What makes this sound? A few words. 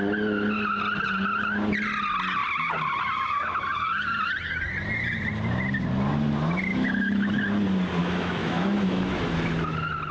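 car engine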